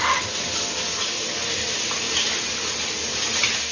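Kitchen tap running into a stainless steel sink as hands are rinsed under it, with pork ribs frying in oil in a pan on the stove behind.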